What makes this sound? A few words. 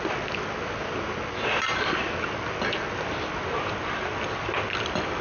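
cutlery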